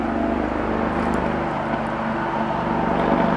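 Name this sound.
diesel locomotive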